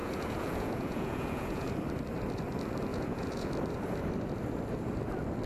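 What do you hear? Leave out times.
Wind rushing over the microphone of a camera on a moving bicycle, mixed with tyre and traffic noise.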